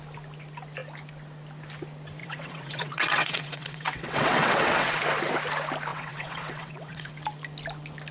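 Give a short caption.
A hand paddle dipping and pulling through calm water from an inflatable dinghy, with trickling and dripping as the blade lifts. The strokes come as a few separate splashes.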